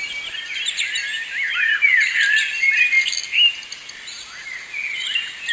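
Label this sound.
birds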